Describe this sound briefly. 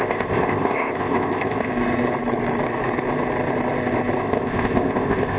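1979 Kawasaki Invader 440 snowmobile's two-stroke engine running at a steady cruising speed.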